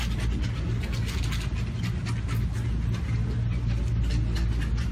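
Indoor ambience of a large retail store: a steady low hum, with irregular soft crackling ticks several times a second over it.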